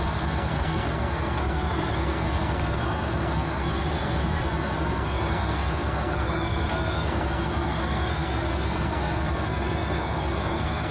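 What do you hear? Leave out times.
Steady drone of heavy diesel machinery running on a pipeline spread.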